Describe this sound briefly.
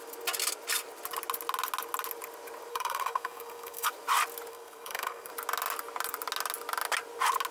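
Hand tools knocking, clicking and scraping against a VW 1600 engine case while it is taken apart: irregular sharp taps with a few longer scraping spells, over a faint steady hum.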